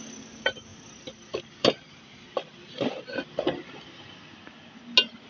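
A metal tool and small parts clinking and knocking against the aluminium crankcase of a dismantled Honda 125 motorcycle engine: about nine sharp, irregular taps, the loudest about four and a half seconds in.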